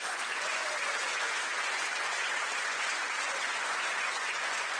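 Audience and band members applauding, starting abruptly and holding steady.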